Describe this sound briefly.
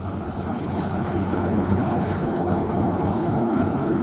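Farm tractor's diesel engine running as it pulls a grain trailer, its pitch rising and falling as it works.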